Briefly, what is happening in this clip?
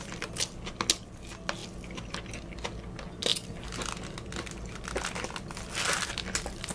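Chewing and crunching of a crispy fried-chicken burger (a Shanghai chicken burger), mixed with crinkling of its foil wrapper.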